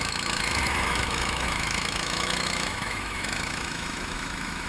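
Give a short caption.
Racing kart engine heard onboard under racing load, its roar rising and falling with the throttle through the turns, mixed with the engines of the karts around it and rushing air.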